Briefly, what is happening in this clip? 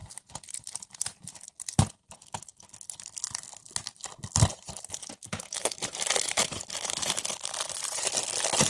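Plastic shrink-wrap on a DVD case crackling and tearing as the case is worked open by hand.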